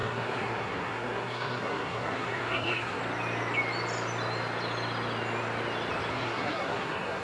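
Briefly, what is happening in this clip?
Outdoor ambience: small birds chirping and singing in short scattered phrases throughout, over a steady background noise and a low hum.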